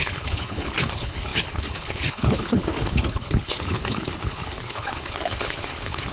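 Steady rumble of wind and light drizzle around an open boat, with a handful of sharp knocks around the middle.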